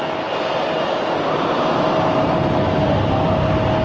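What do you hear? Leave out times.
Airliner engines running: a steady loud rush with a constant whine.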